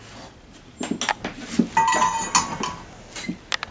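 A hot enameling kiln's door is pulled open and a steel firing fork goes in to lift out a piece on its metal stilt: metal clinks and knocks, with a brief scraping squeal about two seconds in.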